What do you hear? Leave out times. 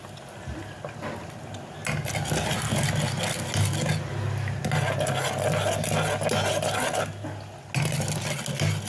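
A metal ladle stirring and scraping around a non-stick pot of liquid.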